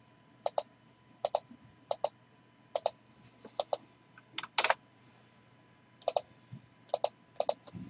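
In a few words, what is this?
computer clicks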